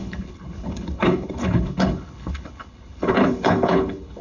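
Hands working a nut driver on the quarter-inch nuts that hold a freezer drawer's door to its slides: scattered clicks and knocks of metal and plastic, loudest in a short cluster about three and a half seconds in.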